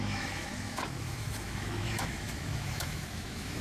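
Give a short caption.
A heavy cleaver chopping into the fibrous green husk of a young coconut on a wooden block.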